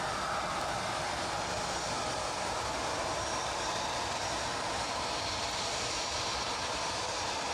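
Jet airliner engines running, a steady even rush that fades slightly over several seconds.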